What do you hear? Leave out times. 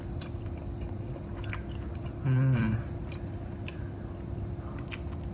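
A man chewing a mouthful of fried flat rice noodles (char kway teow), with soft mouth clicks and smacks.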